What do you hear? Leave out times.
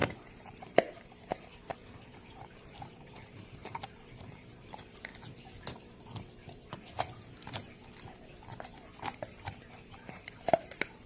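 Retriever dog chewing a meat bone: irregular crunches and sharp clicks of teeth on bone, spaced unevenly, some much louder than others.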